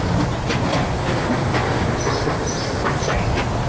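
Skateboard wheels rolling on pavement: a steady low rumble with scattered sharp clicks.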